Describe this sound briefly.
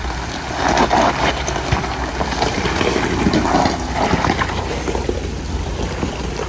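4x4 driving along a slick dirt trail: the engine runs steadily under irregular knocks, rattles and scraping over rough ground.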